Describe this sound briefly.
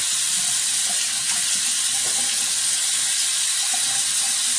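Bathroom sink tap running steadily while shaving lather is rinsed off the face.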